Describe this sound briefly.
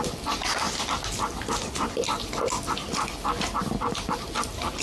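Golden retriever mother and her puppy play-wrestling: quiet panting and mouthing.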